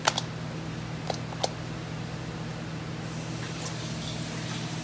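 Steady low hum with three short, sharp clicks in the first two seconds, from cooked lobster pieces being handled and pulled apart. A soft hiss comes in about halfway.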